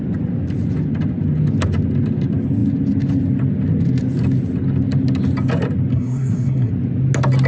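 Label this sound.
wires and tools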